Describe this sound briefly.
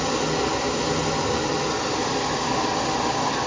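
Steady hiss of steam escaping from the standing Somerset & Dorset 7F 2-8-0 steam locomotive 53808.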